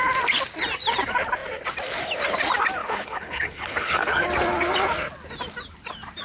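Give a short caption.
A flock of feeding hens clucking.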